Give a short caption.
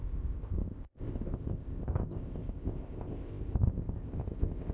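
Loud, steady wind buffeting the microphone on the open deck of a cruise ship at sea, a continuous low rumble.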